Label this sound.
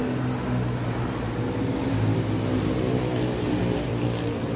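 vehicle engine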